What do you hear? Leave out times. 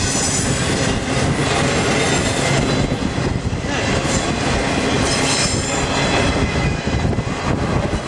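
Freight train cars rolling past with a steady rumble and clatter. A high-pitched wheel squeal comes and goes over it.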